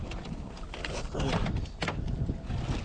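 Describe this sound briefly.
Wind rumbling on the microphone and water against the hull of a small fibreglass boat. Over it come a few sharp knocks on the boat.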